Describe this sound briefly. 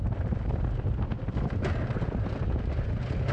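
Kawasaki Versys 650's parallel-twin engine running under way over a rough dirt trail, mixed with heavy wind noise on the microphone. Scattered sharp knocks come through as the bike goes over stones and bumps.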